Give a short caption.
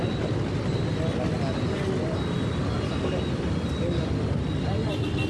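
Steady road traffic noise with indistinct voices in the background.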